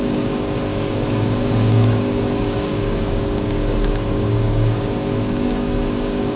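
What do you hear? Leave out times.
Scattered clicks of a computer mouse and keyboard, several coming in quick pairs like double-clicks, over a steady low hum.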